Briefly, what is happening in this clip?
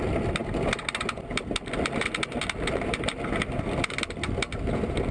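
Iceboat runners rumbling and rattling over lake ice while under sail, picked up through the boat-mounted camera, with a steady rush and many small clicks and knocks throughout.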